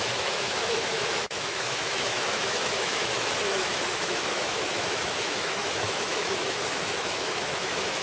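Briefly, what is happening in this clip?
Mountain stream rushing over rocks and shallow riffles: a steady, loud hiss of running water.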